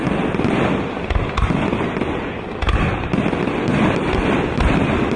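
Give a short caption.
Aerial fireworks shells bursting in a fast, irregular string of booms and bangs, with crackling between them.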